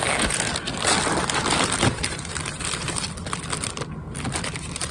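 Plastic zip-top bags crinkling as hands rummage through them and lift one out.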